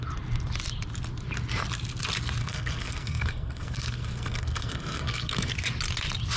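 Broken chips of old concrete crunching and scraping as they are worked loose from a damaged porch step, with scattered small knocks and one sharper knock about five and a half seconds in.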